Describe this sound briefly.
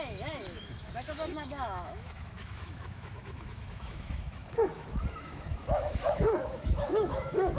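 Rhodesian Ridgeback puppy whining and yipping in short, wavering, high calls that come in runs.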